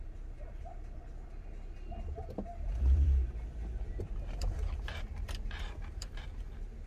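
A car driving, with a steady low rumble of road and engine noise. A loud low thud comes about three seconds in, followed by a few short sharp knocks.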